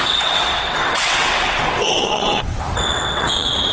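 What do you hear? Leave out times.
Table tennis ball clicking off the bats and table through a rally, over the steady background noise of a large hall.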